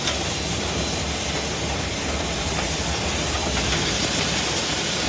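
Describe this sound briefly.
Southern Railway 4501, a 2-8-0 steam locomotive, under way, heard from inside its cab: a steady rumble of the engine and wheels on the rails with steam hissing.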